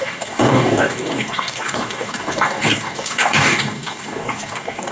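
Stainless steel cooking pot set down on a gas stove's grate, with knocks and some water sloshing in it, then the loudest sharp sound about three and a half seconds in as the gas burner is lit.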